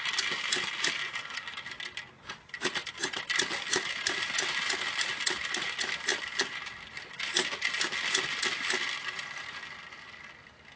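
Push-down spinning-top toy being pumped by hand: rapid clicking and rattling of the plunger and the spinning dome with a steady high whir, dipping briefly about two seconds in and fading out about nine and a half seconds in.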